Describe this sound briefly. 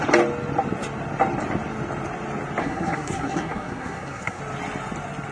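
Backhoe loader's diesel engine running steadily as the bucket digs into soil, with several knocks from the arm and bucket.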